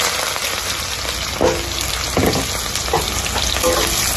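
Sliced onions sizzling in hot mustard oil in a metal kadai, with a metal spatula knocking and scraping against the pan a few times as they are stirred.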